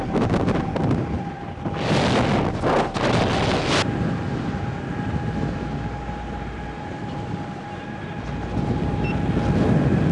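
Wind buffeting a microphone moving at road speed, with strong gusts near the start and from about one and a half to three and a half seconds in, over a steady rush of wind and road noise and a thin constant whine.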